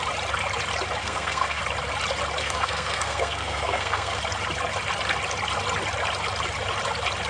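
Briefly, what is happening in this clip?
Small shallow creek trickling over a low ledge: a steady babble of running water with many tiny splashes.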